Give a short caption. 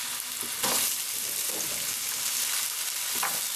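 A few knocks.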